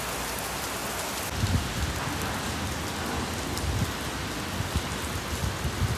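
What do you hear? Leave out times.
Heavy rain falling on a paved street, a steady hiss of drops on wet stone.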